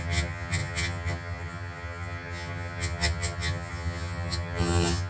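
A small knife scoring and cutting the rubber jacket of a microphone cable: faint scattered clicks and scrapes, with a louder scratchy rustle near the end. A low steady hum sits underneath.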